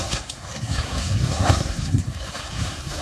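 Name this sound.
water splashing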